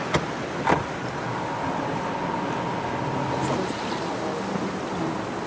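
A small boat's engine running steadily under wind and water noise, with two sharp knocks about a second and half a second in.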